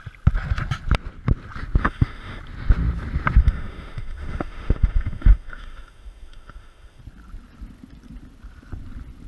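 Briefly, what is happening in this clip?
Shallow water splashing and sloshing.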